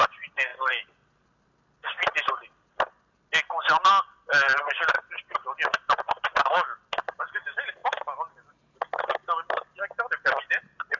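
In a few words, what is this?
telephone voice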